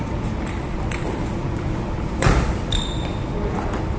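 Table tennis ball clicking off the paddles and the table during a rally, a hit roughly every half second. The loudest hit comes a little past halfway, and the next one, a bounce, has a short high ring.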